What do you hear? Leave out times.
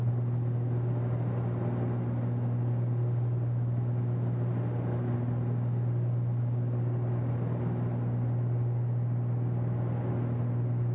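Twin piston engines and propellers of a Cessna 310Q droning steadily at cruise power, heard inside the cabin.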